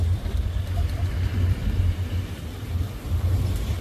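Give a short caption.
Safari canter's engine running as it drives along, heard on board as a steady low rumble.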